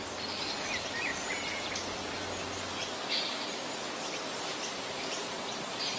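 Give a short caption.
Forest ambience: many small birds chirping and calling over a steady hiss.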